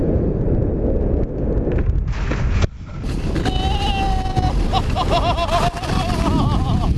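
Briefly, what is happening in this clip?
Wind buffeting an action camera's microphone while skiing at speed, mixed with skis sliding over snow: a loud, steady rush with a few brief dips.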